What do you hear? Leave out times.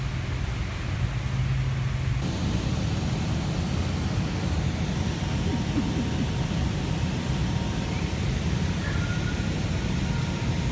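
A steady low hum.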